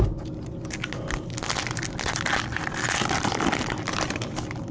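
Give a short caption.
Upper Deck hockey trading cards being handled and flipped through by hand: a few light taps.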